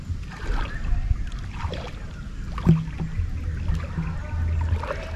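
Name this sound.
swimming splashes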